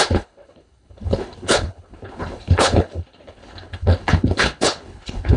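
Pneumatic nail gun firing 1.5-inch nails through small wooden spacer blocks into wall studs: a string of sharp shots at uneven spacing.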